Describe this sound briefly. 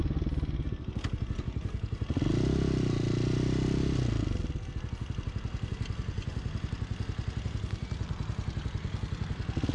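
Xpro Hawk 250 motorcycle's single-cylinder engine, heard from the rider's seat.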